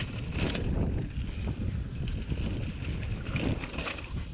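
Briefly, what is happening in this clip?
Hardtail cross-country mountain bike descending a dirt trail: a continuous rumble of wind on the microphone and tyres on dirt, with many short knocks and rattles from the bike over bumps.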